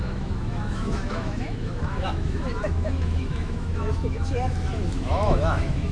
balk: radhuisstraat/van swinderen straat - the city, the country & me: sound walk
evening market, sound walk
the city, the country & me: july 24, 2015